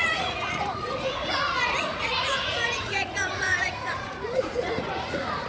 Stoke Newington Church Street, London Borough of Hackney, Greater London, Vereinigtes Königreich - William Patten School, Stoke Newington Church Street, London - Afternoon break at the primary school
William Patten School, Stoke Newington Church Street, London - Afternoon break at the primary school. Children playing tag.
[Hi-MD-recorder Sony MZ-NH900, Beyerdynamic MCE 82]
England, United Kingdom, European Union, 14 February 2013